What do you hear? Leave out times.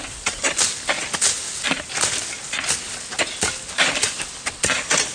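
Irregular crackling and rustling of cassava leaves and stems as people push and step through a dense cassava field.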